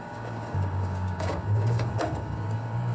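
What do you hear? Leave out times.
Sharp metal clicks of a hand tool loosening the bolts that hold the recoil starter housing on a small Honda engine.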